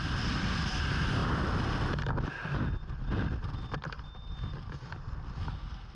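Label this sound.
wind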